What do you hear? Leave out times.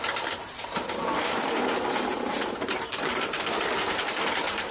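Honda HRZ216 walk-behind mower rolled back and forth by hand with the engine off: a fast, continuous run of clicking and rattling from its rear wheels and drive as they turn on the asphalt.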